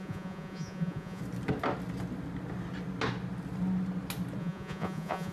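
Jars and food containers knocking and clinking against refrigerator shelves as someone rummages in an open fridge: several short sharp knocks, the loudest about one and a half and three seconds in. A steady low hum runs underneath.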